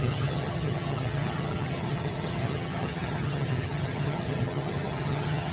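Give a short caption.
Automatic flatbed CNC cutting machine running as it cuts a sheet of foam: a loud, steady mechanical hum.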